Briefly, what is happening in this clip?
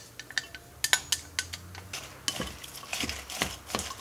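A kitchen knife slices wine-soaked dried figs on a plastic cutting board.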